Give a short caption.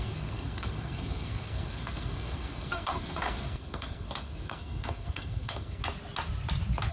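Hand tools knocking against charcoal and clay: scattered sharp clicks over a faint low rumble.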